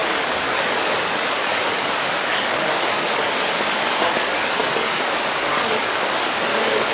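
Steady, even hiss of room noise, without speech.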